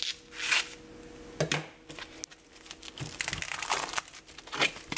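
Packaging being handled: irregular crinkling, crackling and clicking, with a faint steady hum underneath.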